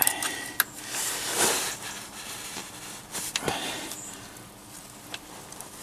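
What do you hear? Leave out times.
Adjustable spanner clinking and clicking on the steel rear axle nut of an e-bike as it is fitted and worked to loosen a tight nut. Sharp metal clicks come irregularly, with a few longer scuffing sounds between them.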